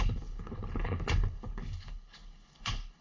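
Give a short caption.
Irregular metallic clicks and clacks as a chuck key is turned in a rusty three-jaw lathe chuck, scrolling the jaws inward.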